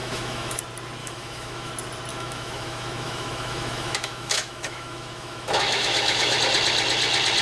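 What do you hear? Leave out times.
Drill press motor running.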